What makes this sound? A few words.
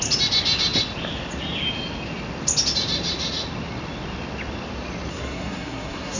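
bird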